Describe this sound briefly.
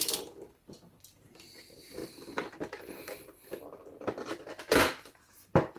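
An action figure being unpacked: irregular clicks and crinkles of a clear plastic blister tray and cardboard box being handled.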